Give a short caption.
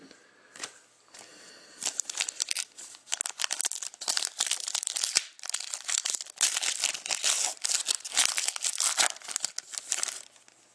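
Foil wrapper of a hockey card pack being torn open and crinkled by hand.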